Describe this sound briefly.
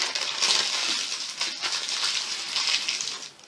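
Paper wrapped around a raw meat roll crinkling and rustling as hands press and turn the roll.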